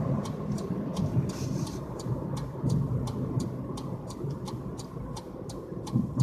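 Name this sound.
thunder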